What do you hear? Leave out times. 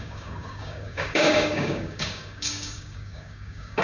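Kittens play-fighting on a concrete floor.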